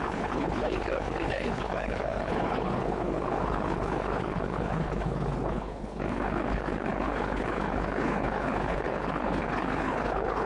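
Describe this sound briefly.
Railway locomotive running, a steady dense mechanical noise.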